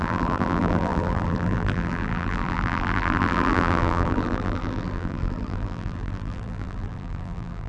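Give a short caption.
Road traffic: a steady low engine hum for most of the time.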